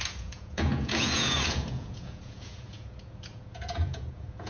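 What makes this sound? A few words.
cordless drill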